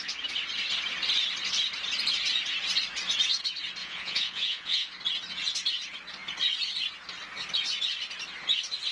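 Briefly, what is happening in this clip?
A flock of caged budgerigars chattering and chirping continuously.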